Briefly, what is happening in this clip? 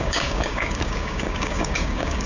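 A person eating close to the microphone.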